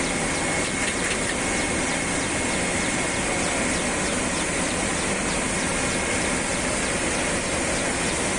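Firefighting helicopter in flight, heard from inside the cockpit: a loud, steady roar with a thin, steady high whine.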